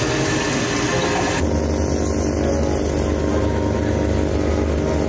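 Portable Jet Gun coil-cleaning sprayer at work: its pump motor hums steadily while it sprays water, the sound changing abruptly about one and a half seconds in.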